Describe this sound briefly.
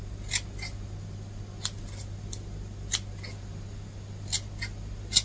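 Scissors snipping through hair, about ten short, sharp cuts at irregular intervals over a steady low hum.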